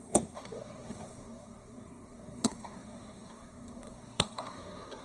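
Three sharp cracks about two seconds apart, the loudest about half a second in, ringing through a large dome over a steady hum of hall ambience. They are typical of a baseball being caught in a leather glove or struck by a bat.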